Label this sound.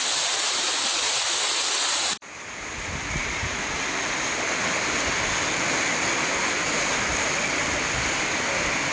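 floodwater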